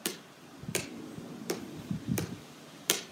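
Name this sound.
paddle and ball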